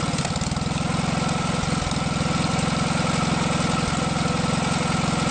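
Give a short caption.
Engine of a homemade hydraulic log splitter built from old tractor parts, running steadily at an even idle-like speed.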